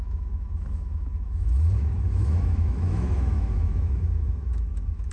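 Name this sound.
car engine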